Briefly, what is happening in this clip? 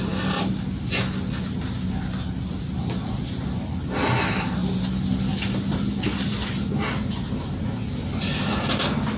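Crickets chirring in a steady, high-pitched trill that never lets up, over a faint low hum.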